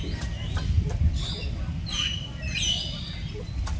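Birds chirping: a few short, high calls that fall in pitch, clustered around the middle, over a steady low rumble.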